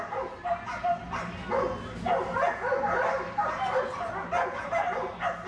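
Many dogs barking and yipping at once, short barks overlapping in a continuous din with no pauses, the typical racket of keyed-up flyball dogs waiting to run.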